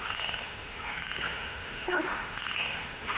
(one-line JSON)
{"title": "Wucheng Village, Yuchi Township, Nantou County - Frogs chirping", "date": "2016-04-19 19:09:00", "description": "Frogs chirping, Firefly habitat area\nZoom H2n MS+XY", "latitude": "23.93", "longitude": "120.90", "altitude": "756", "timezone": "Asia/Taipei"}